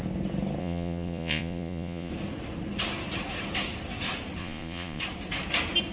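Heavy truck's diesel engine running steadily. A series of short, sharp metallic clanks and knocks comes once about a second in, then several more between about two and a half and five and a half seconds in.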